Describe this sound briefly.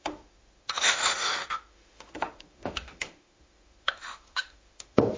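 Kitchen handling sounds during cooking: irregular knocks, taps and scrapes of wooden and metal utensils and dishes.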